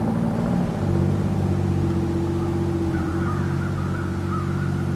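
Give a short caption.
Low, steady engine drone from a boat pushing through lake ice.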